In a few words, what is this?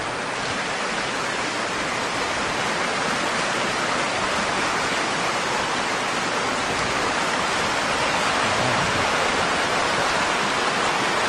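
creek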